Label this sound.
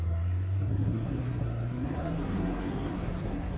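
vehicle engine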